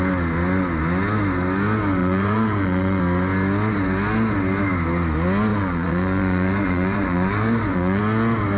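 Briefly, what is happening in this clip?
Ski-Doo 850 two-stroke snowmobile engine revving hard under a constantly changing throttle.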